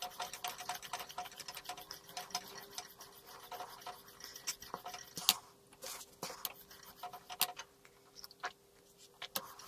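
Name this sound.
chisel sharpening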